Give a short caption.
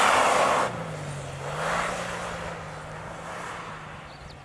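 Mitsubishi Pajero's engine held at steady high revs while the four-wheel drive ploughs through snow and mud, with a rising hiss of spray.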